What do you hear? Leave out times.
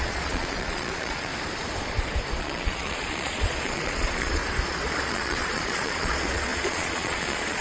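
Small mountain brook running over stones, a steady rushing and babbling, with occasional low rumbles.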